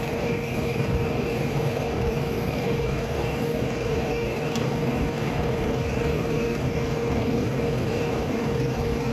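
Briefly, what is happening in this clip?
Disc sander running with a steady hum while the ends of a segmented wood pen blank are pressed against the sanding disc to take off built-up CA glue.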